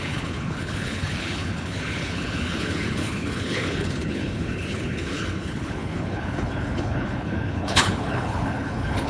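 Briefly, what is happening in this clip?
Double-stack container freight train rolling past: a steady rumble of steel wheels on the rails.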